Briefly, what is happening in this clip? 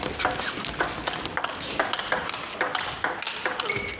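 Table tennis rally.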